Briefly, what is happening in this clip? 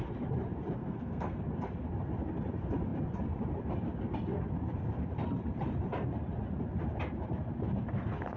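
Passenger train running at speed, heard from an open coach doorway: a steady rumble with wheels clattering over rail joints.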